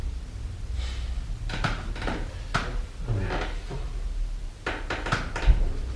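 Scattered light knocks and clicks of small objects moved about on a wooden desk, in two short clusters, over a low steady rumble.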